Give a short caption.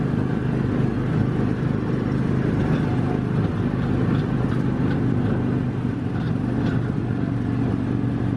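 Small gasoline engine of a Tomorrowland Speedway ride car running steadily at a nearly constant pitch.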